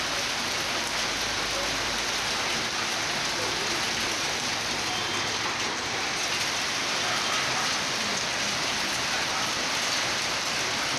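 Heavy rain mixed with hailstones pouring down in a hailstorm, a steady dense hiss that does not let up.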